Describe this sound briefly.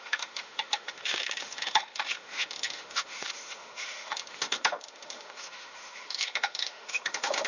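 Metal parts of a mini bike torque converter clinking, clicking and scraping as the pulleys and belt are handled and fitted onto the engine shaft, with a few short bursts of clattering.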